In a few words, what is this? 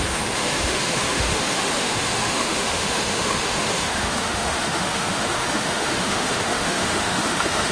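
stream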